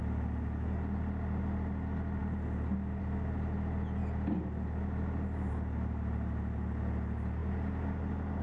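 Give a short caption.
New Holland skid steer's diesel engine running steadily at a constant speed while it powers a Bradco 609 backhoe attachment whose boom and bucket are being worked by hand levers.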